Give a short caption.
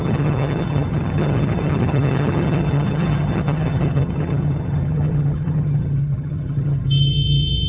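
Yamaha MT-03 motorcycle engine running in traffic, its pitch rising and falling as the rider accelerates, changes gear and slows.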